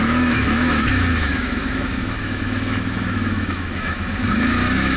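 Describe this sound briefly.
ATV engine running as the quad is ridden.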